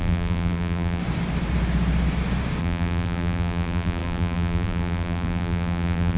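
Inside a moving minibus: the engine's steady low drone with road and tyre noise.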